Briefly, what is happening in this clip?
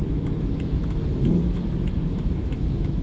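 In-cabin sound of a BMW E92 M3's S65 4.0-litre V8 running at low revs as the car rolls along a wet road, with tyre hiss.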